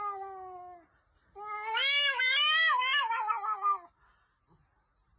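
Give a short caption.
A cat yowling in long, drawn-out calls: three of them, the first sliding slowly down in pitch.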